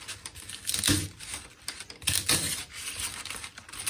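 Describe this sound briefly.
Utility knife blade slicing through tape on cardboard, and cut strips of tape being peeled and torn off the board, with rustling between.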